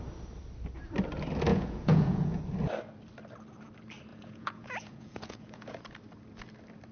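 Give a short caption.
Gear being handled: several sharp thunks and knocks over a low rumble.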